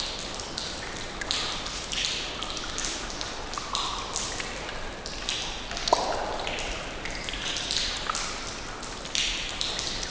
Baggböle kraftverk, Umeå. Raindrops from leaking roof#1
Baggböle kraftverk
Recorded inside the abandoned turbine sump whilst raining outside. Drips from leaking roof.
6 May 2011, 15:50